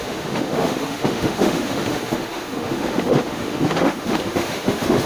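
Strong snowstorm wind blowing in uneven gusts and buffeting the microphone, a rough rumbling noise with repeated sudden surges.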